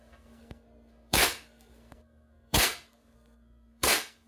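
Three shots from a Crosman 2240 .22 CO2 air rifle with a 14.6-inch barrel, each a sharp pop about a second and a half apart, fired in quick succession. There are faint clicks between the shots.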